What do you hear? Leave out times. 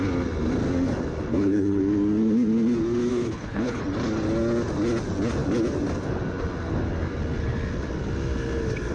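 Enduro dirt bike engine revving up and down as it rides the trail.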